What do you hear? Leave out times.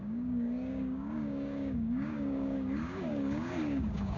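Desert off-road race trucks (trophy trucks) passing one after another on a dirt course, their engines revving up and down as they accelerate through. The sound breaks off abruptly a few times between passes.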